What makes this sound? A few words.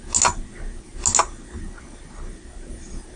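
computer mouse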